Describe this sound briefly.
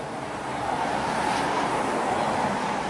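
A vehicle passing on a wet street.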